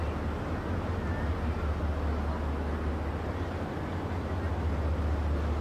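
The twin diesel engines of the Clyde S. VanEnkevort tug humming steadily as the tug-barge passes close by, with a low, even drone and a steady wash of water from the discharge jets splashing off the hull.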